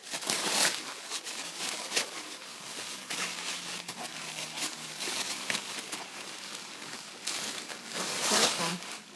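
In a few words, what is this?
wrapping paper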